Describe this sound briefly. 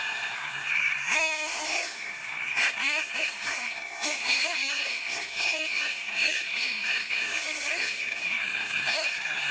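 HPI Savage 25 nitro RC truck's small two-stroke glow engine revving up and down over and over as the truck is driven.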